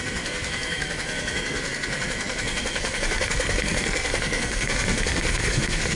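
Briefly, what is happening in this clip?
Helicopter in flight heard from inside the cabin.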